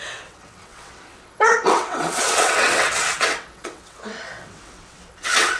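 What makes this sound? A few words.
sneeze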